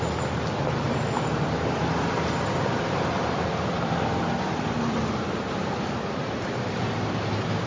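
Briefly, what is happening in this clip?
Heavy city street traffic: a steady wash of car and bus engines and tyre noise, with now and then a vehicle's engine rising in pitch as it pulls away.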